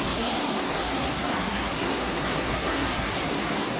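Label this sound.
stream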